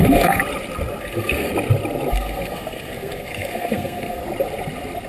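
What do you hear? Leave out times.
Muffled underwater sound of a swimmer doing freestyle: water rushing and gurgling as the strokes go by.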